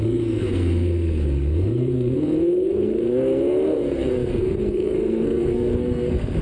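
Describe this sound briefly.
Audi R8 engine heard through its Kreissieg aftermarket exhaust while driving, the revs climbing and dropping with each gear change.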